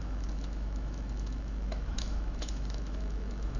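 Irregular light clicks of a computer mouse and keyboard, several a second with two louder ones a little past the middle, made while sampling and dabbing with Photoshop's Clone Stamp tool. A steady low electrical hum runs underneath.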